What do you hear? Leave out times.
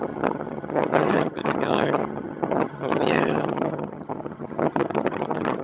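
Wind buffeting the camera microphone on a moving Honda Super Cub 110 as it pulls away from a stop, its small single-cylinder engine running under the gusting noise.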